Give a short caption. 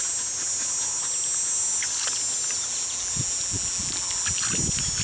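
Dogs moving and splashing in shallow water at the shore.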